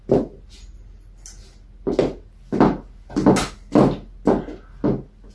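Footsteps on a hard floor: a series of short knocks, roughly one every half second to second, with a quieter gap about half a second in.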